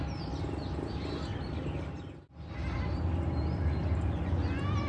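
Outdoor ambience of small birds chirping over a low steady rumble. The sound cuts out completely for a moment about halfway through, then resumes.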